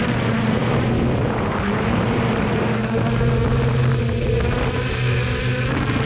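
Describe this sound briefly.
Traxxas Aton quadcopter's motors and propellers humming steadily, picked up by the GoPro mounted on the drone itself.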